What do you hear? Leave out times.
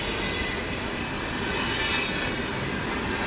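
Double-stack intermodal freight train's loaded well cars rolling past close by: a steady rumble of steel wheels on rail, with faint high wheel squeal over it.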